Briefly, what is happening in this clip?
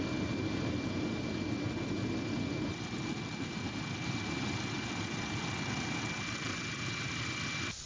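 Steady aircraft engine noise heard from on board.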